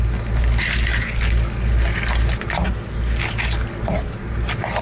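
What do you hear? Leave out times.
Wooden spatula stirring a thick creamy chicken and frozen-pea mixture in a pan, with scraping and a few sharp clicks of the spatula against the pan over a steady low hum.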